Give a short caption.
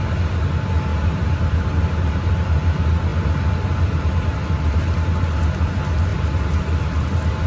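Steady drone of a laminar flow hood's blower running continuously, a low hum with a faint steady whine above it.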